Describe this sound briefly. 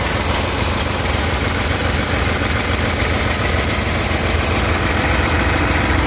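Paccar MX13 straight-six diesel in a Peterbilt 389 idling steadily.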